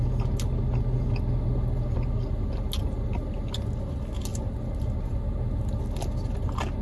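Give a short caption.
Close-miked chewing of a folded pizza-dough Papadia, with a few short, sharp crisp clicks, over a steady low hum.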